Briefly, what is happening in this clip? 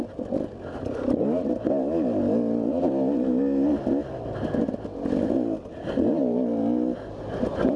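KTM two-stroke enduro dirt bike engine revving up and down continually under load, its pitch rising and falling with every throttle change, with occasional clattering knocks from the bike over rough ground.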